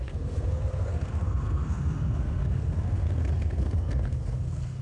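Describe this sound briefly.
DUB 10-inch car subwoofer running free-air, without a box, playing loud, deep bass at high cone excursion.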